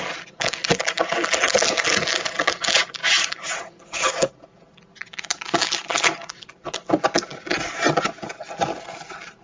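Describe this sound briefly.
Cardboard hobby box and foil-wrapped trading-card packs being handled: irregular rustling, scraping and tearing of cardboard with crinkling foil.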